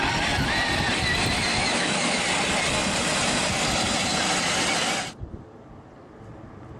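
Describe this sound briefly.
Child's battery-powered ride-on toy Jeep driving across grass.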